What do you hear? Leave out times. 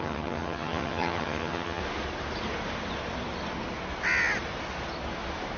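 Steady rumble of a passenger train rolling over the rails as it moves away.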